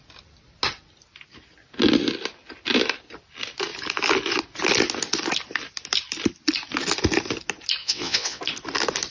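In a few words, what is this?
clay chewing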